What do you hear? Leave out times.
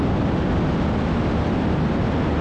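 Single-engine Cessna in flight: a steady engine drone with rushing wind noise.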